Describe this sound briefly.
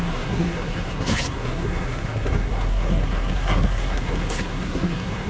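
Rain and wet-road tyre noise heard inside a car driving on a rain-soaked highway.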